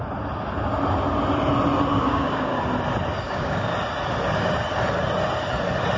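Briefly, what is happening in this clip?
Amtrak passenger train of stainless-steel Amfleet coaches passing through the station at speed.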